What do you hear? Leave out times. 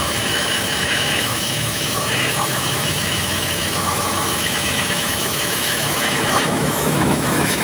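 Pressure washer jet spraying water onto a motorcycle's rear wheel and rim, a steady hiss of spray.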